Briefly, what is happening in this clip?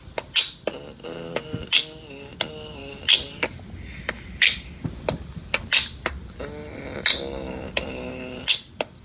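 A home-made rap beat played back from a computer recording.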